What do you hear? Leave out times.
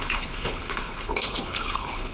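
Eating noises at close range: scattered small clicks and crackles of chewing fried chicken and handling it on a paper wrapper.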